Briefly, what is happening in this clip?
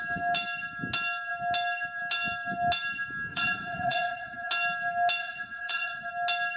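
Small bronze church signal bell (sygnaturka) swinging and ringing.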